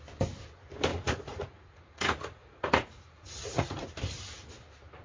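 Paper banknotes and a ring binder's plastic pouch being handled: a few sharp clicks and taps, then a brief rustle of paper about two-thirds of the way in.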